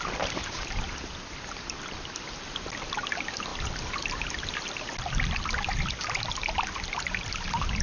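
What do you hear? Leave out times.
Shallow stream trickling over rocks.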